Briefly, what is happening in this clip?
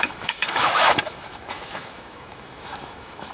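Canvas tool sheath rustling and knocking as a wooden-handled tool is slid into it.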